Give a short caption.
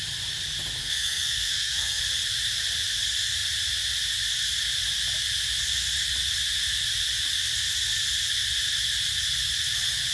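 Steady forest insect chorus, a continuous shrill drone of cicadas and crickets, with a low rumble underneath.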